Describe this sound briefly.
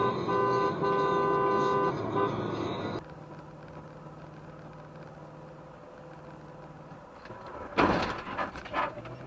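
Road traffic noise with a car horn honking in several short blasts in a row.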